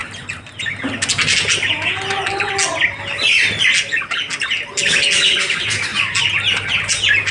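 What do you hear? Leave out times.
A flock of budgerigars chattering, with many overlapping short chirps and warbles and occasional wing flapping.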